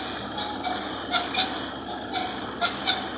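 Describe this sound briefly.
Tractor-driven wheat thresher running under load, its 50 HP tractor turning the PTO at about 1000 rpm.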